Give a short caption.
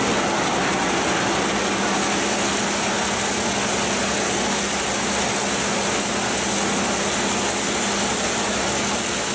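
Pezzolato drum wood chipper, driven by a 160 kW electric motor, chipping a log: a loud, steady grinding noise of the drum cutting wood over a constant motor hum.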